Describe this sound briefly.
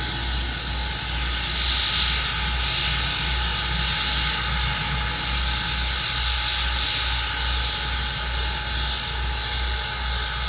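Steam locomotive standing and working its fire: a steady hiss over a low pulsing rumble, with a few steady whining tones.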